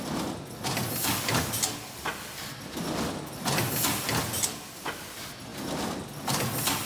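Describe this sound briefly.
Microwave popcorn bag packing machine running.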